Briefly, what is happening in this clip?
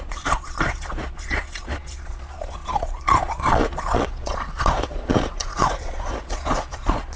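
Frost-covered ice being bitten and chewed, with repeated crisp crunches and cracks.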